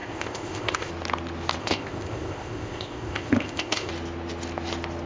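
Room tone of a small room: a steady low hum with scattered light clicks and handling noises, loudest about a half, one and a half and three and a half seconds in.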